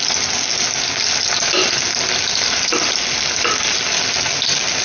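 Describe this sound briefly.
Hot dogs sizzling in oil in a frying pan, with a metal spoon clicking and scraping against the pan as they are stirred and turned now and then.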